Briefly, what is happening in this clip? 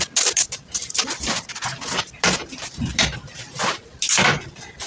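Thin paper kites crackling and rustling as they are handled and decorated with strips of tape: a string of short, sharp crinkles.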